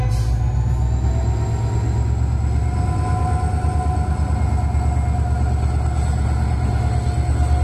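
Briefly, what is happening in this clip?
WDG4 diesel-electric locomotive (EMD 16-cylinder two-stroke) running under load as it approaches and passes, with a steady low rumble and a thin high whine.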